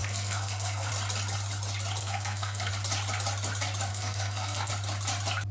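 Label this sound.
whisk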